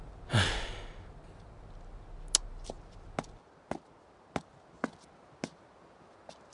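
A person lets out one heavy, frustrated sigh about half a second in. A series of light, sharp taps follows from about two and a half seconds in, roughly two a second.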